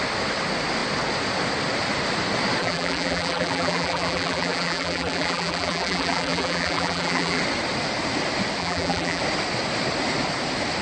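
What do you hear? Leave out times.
River rapids swollen with autumn rain, turbulent water rushing steadily over rocks.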